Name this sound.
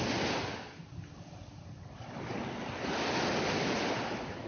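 waves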